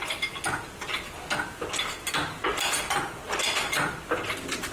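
Irregular metallic clicking and clinking from a shop engine hoist and the chain-hung engine as the lifted engine is steadied and shifted.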